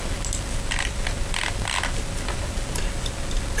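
A few faint, irregularly spaced computer mouse clicks over quiet room tone.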